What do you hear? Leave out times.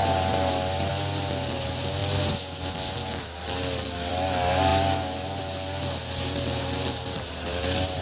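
Ogawa BG330 33cc two-stroke brush cutter running at cutting speed, its 2.4 mm square nylon line whipping through grass with a steady high hiss.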